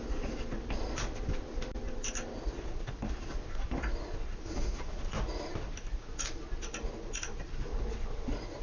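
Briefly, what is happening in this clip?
Small Allen key working the grub screw on a chrome towel ring's wall bracket.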